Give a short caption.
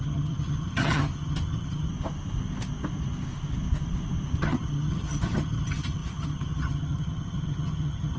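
Scattered light knocks and clinks of small bowls and utensils being handled on a kitchen counter, over a steady low hum.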